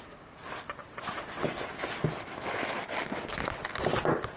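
Nylon drawstring pouch of a GoPro Chesty chest harness rustling as it is handled and lifted, with a quick run of sharp clicks and knocks near the end, the loudest of them just before the end.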